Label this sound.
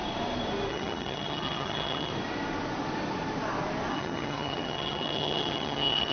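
whiteboard marker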